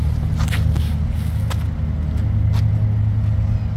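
Footsteps scuffing and tapping on a concrete tee pad during a disc golf run-up and throw, a few sharp sounds in the first three seconds, over a steady low rumble.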